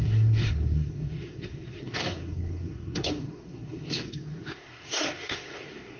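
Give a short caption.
Kitchen handling sounds.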